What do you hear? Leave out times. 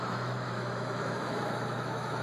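Tractor-trailer tanker truck driving past close by.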